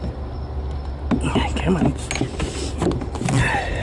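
The plastic air filter box and its clips being handled and pushed into place: a few light clicks and knocks over a steady low hum.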